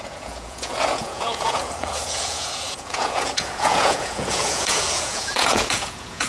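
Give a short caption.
Skateboard wheels rolling and grinding along the top edge of a stone ledge.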